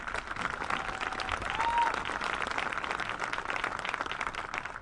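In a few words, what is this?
crowd applause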